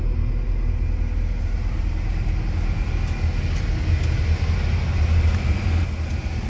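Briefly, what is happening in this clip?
A 2020 Nissan NV200 cargo van's four-cylinder engine idling: a steady low rumble with a faint hum.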